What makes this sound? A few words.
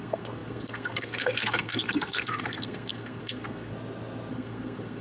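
mouth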